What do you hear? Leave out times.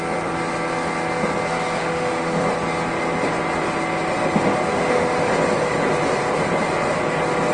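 Interior running sound of a JR 115-series electric multiple unit's motor car, KuMoHa 115-302: a steady pitched hum over the rumble of the wheels on the rails, heard from inside the car, while the train runs at a steady speed between stations.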